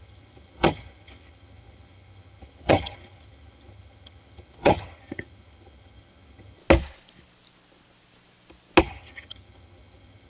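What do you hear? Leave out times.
Chopping into a tree.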